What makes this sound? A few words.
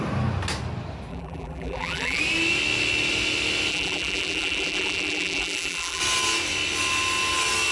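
table saw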